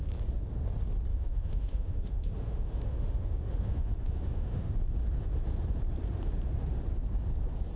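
Strong wind buffeting the microphone: a loud, steady low rumble that drops away sharply near the end.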